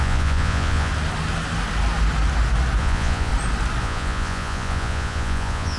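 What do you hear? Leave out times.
Steady low outdoor rumble, like distant road traffic.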